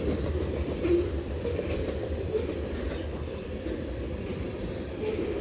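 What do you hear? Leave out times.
Freight cars of a mixed manifest train rolling past at close range: a steady rumble of steel wheels on rail, with a light clickety-clack over the rail joints.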